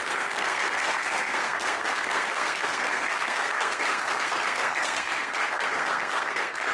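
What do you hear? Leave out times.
Audience applauding.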